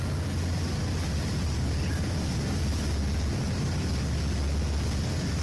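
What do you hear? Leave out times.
Boat running at speed: a loud, steady engine drone under the rush of the churning wake, unchanging throughout.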